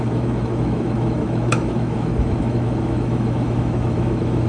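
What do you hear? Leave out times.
Machine tool running steadily and taking a cut in 1045 steel with a steady motor hum.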